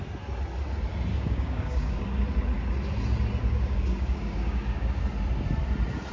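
Street traffic, with a heavy vehicle's engine running in a steady low rumble.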